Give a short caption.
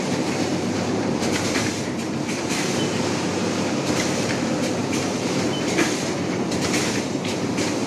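Fully pneumatic vertical form-fill-seal packing machine running, forming, filling and sealing 500 g detergent pouches: a steady mechanical clatter with repeated short clacks through it.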